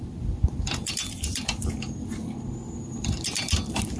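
Ratchet wrench clicking in two short runs as a lug nut is cranked down, drawing a wheel stud into the front hub.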